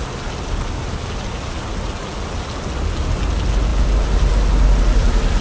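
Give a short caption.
Steady rain pattering on an umbrella overhead and the wet street.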